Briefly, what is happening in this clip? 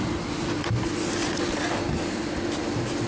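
Siberian husky puppy chewing and tugging at a cardboard toilet-paper roll: irregular crinkles and clicks.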